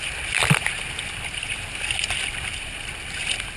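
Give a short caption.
Water splashing and slapping against the hull of a Hobie Tandem Island sailing kayak under way.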